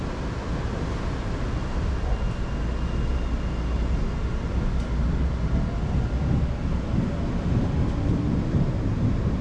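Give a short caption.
MBTA Orange Line subway car running between stations, heard from inside the car.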